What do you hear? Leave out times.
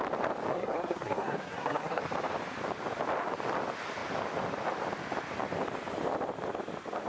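Small waves washing up and foaming onto a sandy shore, with wind buffeting the microphone.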